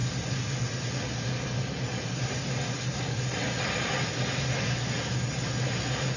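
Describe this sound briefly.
Gas welding torch flame hissing steadily while a steel pipe is welded with filler rod, over a steady low hum.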